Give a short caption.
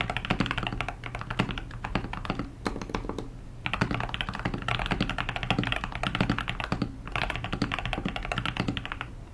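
Continuous fast typing on a GK61 60% mechanical keyboard fitted with lubed Gateron Optical Red linear switches, o-ring mounted and dampened with polyfill: dense keystroke clacks with a few short pauses. Its stock stabilizers give some rattle on the long keys.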